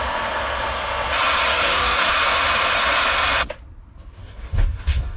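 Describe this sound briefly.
Electric heat gun blowing steadily while shrinking heat-shrink tubing on the wire connections.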